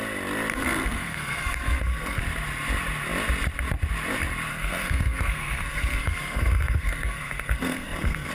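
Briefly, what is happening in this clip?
Dirt bike engine running at changing revs, rising and falling as the bike is ridden over rough ground, with heavy wind rumble on the microphone and frequent knocks and rattles from the bumps.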